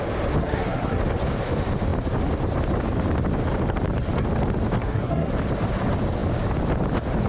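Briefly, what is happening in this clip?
Honda 270 cc single-cylinder four-stroke kart engine running under racing load, its pitch rising and falling several times as the kart accelerates and slows, with wind buffeting the microphone.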